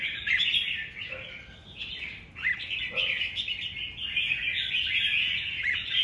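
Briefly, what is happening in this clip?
Red-whiskered bulbuls chirping and singing in a dense, almost unbroken twitter, with a few brief lulls.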